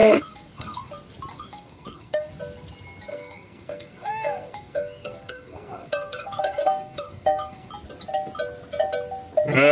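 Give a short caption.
Kangal sheep bleating in a flock.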